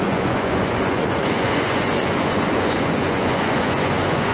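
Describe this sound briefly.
Floodwater rushing steadily across a road, a constant hiss of moving water.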